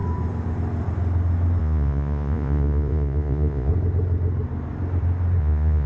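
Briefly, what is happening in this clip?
Nissan 300ZX Twin Turbo's 3.0-litre twin-turbo V6 idling steadily just after a remote start.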